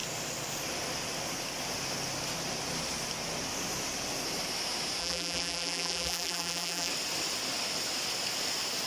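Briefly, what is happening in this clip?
Steady rain falling on garden foliage and ground, an even hiss with no breaks.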